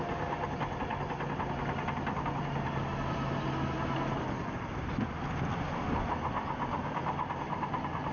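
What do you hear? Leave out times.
Heavy diesel engines of earthmoving machinery running, their pitch rising and falling several times as they rev and take load.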